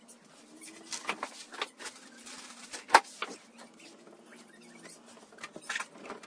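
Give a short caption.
Damp cloth wiping and rubbing over the plastic cabinet of a Sony Trinitron CRT television, with scattered light taps and knocks of hands against the plastic.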